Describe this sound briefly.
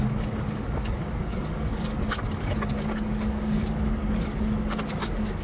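Metal parts being handled and seated as an aluminium cam holder and its bolts are fitted over the camshaft of a Honda CRF250R cylinder head.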